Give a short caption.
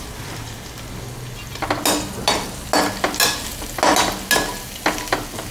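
Sliced onions frying in a pan with a soft, steady sizzle.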